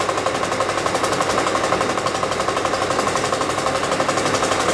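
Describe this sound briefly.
Film projector running.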